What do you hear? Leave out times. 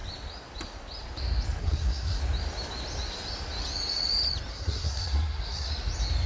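Small birds chirping over and over in short, high, arched calls.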